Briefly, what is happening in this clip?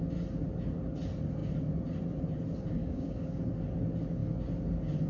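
Steady low background hum and rumble with a faint constant tone running through it, and a few faint ticks.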